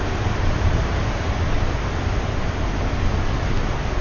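Torrential rain falling: a steady, even hiss with a low rumble beneath it.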